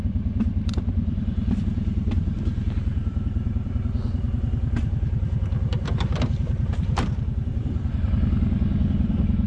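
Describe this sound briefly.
Kawasaki Brute Force 650i ATV's V-twin engine running steadily at low revs, with a few sharp clicks.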